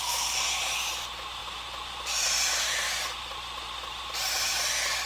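Belt grinder with a 45X Norax abrasive belt running as a knife edge is ground on it in three passes, each about a second long and about two seconds apart, over the steady hum of the grinder's motor. The passes are sharpening the edge and raising a wire edge (burr) along the blade.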